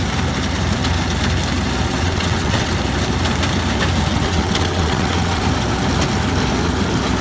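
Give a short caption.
John Deere combine harvester running steadily while harvesting wheat: a constant engine drone with the hum of the cutting and threshing machinery, growing a little louder over the last part.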